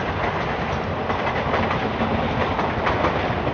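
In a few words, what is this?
train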